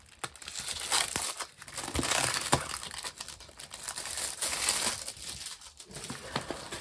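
Plastic packaging crinkling and rustling as hands open a diamond painting kit, with an uneven run of small crackles and crumples.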